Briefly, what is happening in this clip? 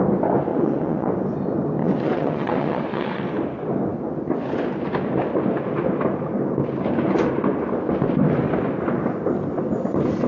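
Many fireworks going off across a city at once: a continuous overlapping crackle and popping of distant shells.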